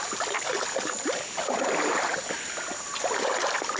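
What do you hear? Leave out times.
Rustling and swishing of a freshly cut açaí palm fruit bunch and forest undergrowth as it is handled and carried, with scattered sharp snaps and clicks.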